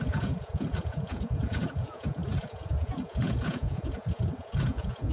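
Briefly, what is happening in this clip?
Airliner cabin noise on the ground after landing: a steady engine hum under an uneven low rumble from the wheels rolling on the runway, with scattered light rattles.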